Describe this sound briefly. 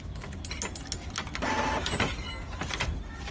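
Epson L3150 ink-tank printer running a head-cleaning cycle: irregular mechanical clicks and ticks.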